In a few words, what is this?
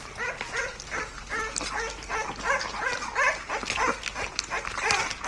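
dog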